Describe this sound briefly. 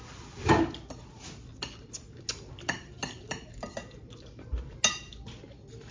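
Metal spoon clinking and scraping against plates and bowls: a scatter of light clicks.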